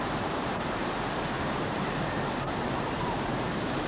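Ocean surf breaking and washing in the shallows, a steady rushing noise.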